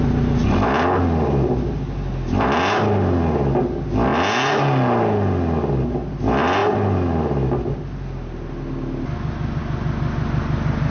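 Scion FR-S's 2.0-litre flat-four running through a DC Sports catback exhaust fitted with homemade silencer restrictors. It is blipped four times, each rev rising and falling back, then settles to idle for the last few seconds. The engine is not yet fully warmed up, and the owner suspects that water soaked the mufflers' fiberglass packing, which could be why it is so loud.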